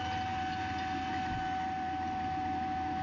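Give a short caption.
Fieldpiece VP85 vacuum pump running steadily while evacuating an air-conditioning system.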